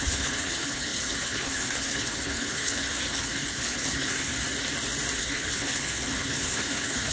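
Tomatoes, onion and zucchini flesh frying in oil in a pan on a gas stove: a steady sizzle, with a few faint ticks.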